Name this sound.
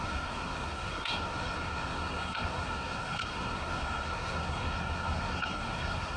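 guineafowl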